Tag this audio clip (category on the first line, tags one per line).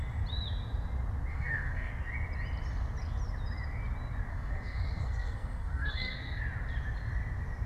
Soundscapes > Nature
raspberry-pi
natural-soundscape
alice-holt-forest
nature
soundscape
phenological-recording
meadow
field-recording